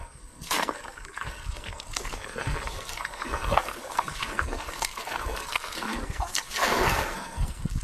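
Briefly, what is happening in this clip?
Kayak paddle dipping and splashing in river water, stroke after stroke.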